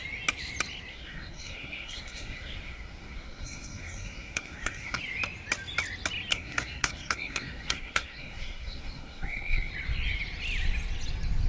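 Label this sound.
hammer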